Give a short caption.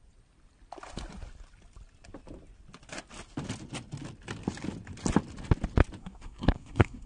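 Water sloshing and splashing in uneven bursts, mixed with many sharp knocks and clicks.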